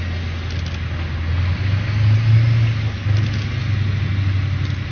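Heavy military vehicle's engine running, a steady low rumble that swells briefly about two to three seconds in.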